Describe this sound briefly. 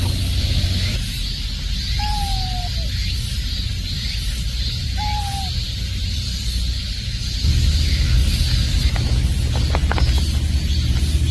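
Outdoor ambience: a steady high hiss.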